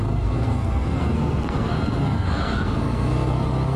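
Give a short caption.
Motorcycle engine running under way through city traffic, its note rising and falling with the throttle over a steady rushing road noise.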